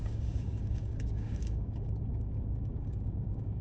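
Steady low rumble of a car's cabin, with a few short crinkles as the foil is pulled off a wrap about a second in.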